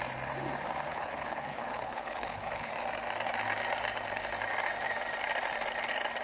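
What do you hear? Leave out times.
Small DC motor in a plastic toy jeep running and driving the wheels through plastic gears, a steady whirring gear rattle as the toy rolls over rough ground.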